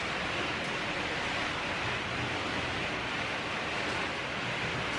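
Pet food production line machinery running: a loud, steady rushing noise from the conveyors, rotating drum and dryer, with a faint hum underneath.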